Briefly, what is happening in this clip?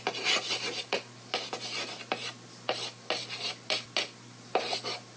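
Chalk writing on a blackboard: a run of short scratchy strokes and sharp taps, with brief pauses between words.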